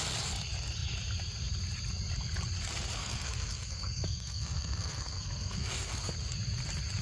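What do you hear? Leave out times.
A steady, high insect drone from the forest over a low rumble, with scattered small clicks and rustles.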